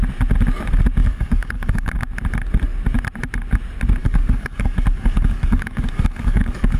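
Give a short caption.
A skeleton sled running fast down an ice bobsleigh track: a constant rumble and rattle of the runners on the ice mixed with heavy wind buffeting the head-mounted camera's microphone.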